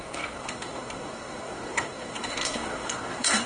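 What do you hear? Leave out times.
Small irregular clicks and ticks of a screwdriver turning screws out of a Sony DSR-PD170P camcorder's side casing, with handling knocks and small screws set down on the bench mat. A few louder clicks are scattered through.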